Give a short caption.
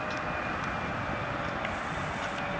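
Boeing 777-300ER on final approach, its two GE90 turbofans giving a steady jet rumble with a faint whine that dips slightly in pitch and rises again.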